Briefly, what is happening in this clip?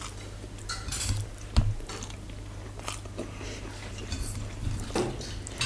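Close-miked eating by hand: fingers squishing and mixing rice on a stainless steel plate, with chewing and small wet mouth clicks, over a steady low hum.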